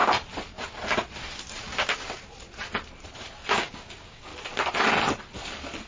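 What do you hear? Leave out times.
Packaging being unwrapped and handled.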